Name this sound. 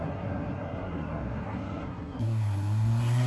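car engine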